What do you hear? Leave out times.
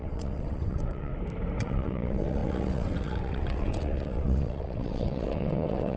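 Steady low rumble with a few faint clicks scattered through it.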